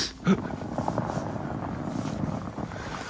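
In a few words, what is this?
tires in snow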